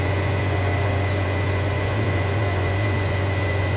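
Dynamic balancing machine spinning a Mercedes-Benz V8 crankshaft on its belt drive: a steady low machine hum with a faint, constant high whine.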